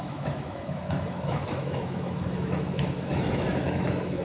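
A steady low machine hum, with a couple of faint clicks about half a second in and about two and a half seconds in.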